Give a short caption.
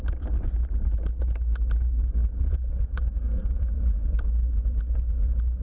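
Wind buffeting an action camera's microphone on a mountain bike riding a dirt singletrack: a heavy, steady rumble, with the bike rattling and knocking over bumps and roots throughout.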